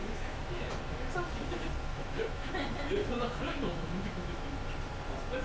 chome asakusa, tokyo - noodle soup restaurant
noodle soup in process of preparation